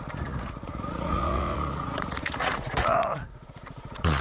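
Yamaha WR250R's single-cylinder four-stroke engine running at low revs, rising once and falling back, while branches and brush scrape along the bike and rider. Several sharp snaps and slaps, the loudest near the end, as branches hit.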